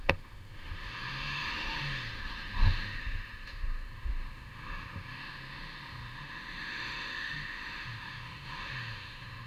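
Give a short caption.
KTM 250 EXC enduro bike's engine revving up and falling away again and again as it wheelies and circles, the rear tyre spinning in mud. A few sharp knocks stand out.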